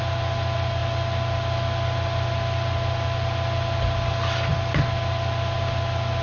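A steady low electrical hum with a faint high whine, and a small knock followed by one sharp click about four and a half seconds in.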